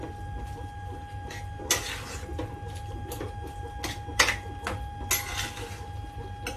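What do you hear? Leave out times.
Metal fork clinking, knocking and scraping against a metal pot as boiled potatoes and vegetables are mashed and mixed into pav bhaji. The knocks are irregular.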